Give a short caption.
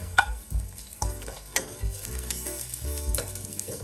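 Food sizzling in hot oil in a pan as it is stirred, the utensil clicking and scraping against the pan.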